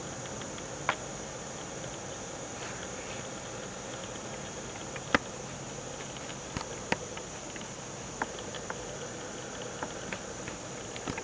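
Steady high-pitched chorus of insects in the background, with about ten short sharp ticks scattered through it, the loudest a little before the middle.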